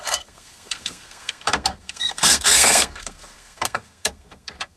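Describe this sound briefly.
Cordless drill-driver running in short bursts as it backs screws out of the dash trim around the radio. A few quick pulses come first.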